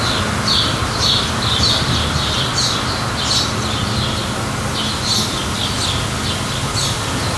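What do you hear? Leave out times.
Honey bee swarm buzzing: a steady low hum of many bees flying around the clustered swarm.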